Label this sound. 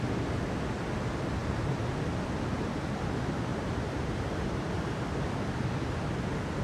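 stream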